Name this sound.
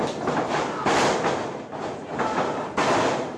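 wrestling ring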